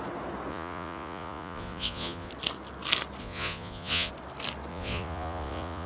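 Crisp lettuce leaf bitten and chewed close to the microphone: a run of about half a dozen loud, sharp crunches about one and a half seconds in, then quieter chewing.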